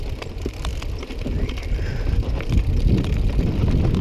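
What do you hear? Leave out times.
Bicycle riding over a rough dirt trail, with tyres and frame rattling unevenly and wind rumbling on the microphone.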